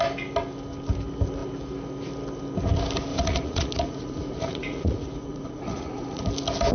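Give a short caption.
Bamboo sushi mat being rolled and pressed around a kimbap roll on a wooden cutting board: irregular soft taps and clicks of the slats against the board, with a few sharper knocks.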